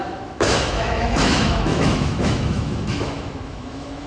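Loaded barbell with rubber bumper plates dropped from overhead onto a rubber gym floor: a loud thud about half a second in, then a second impact as it bounces, and the clatter settles.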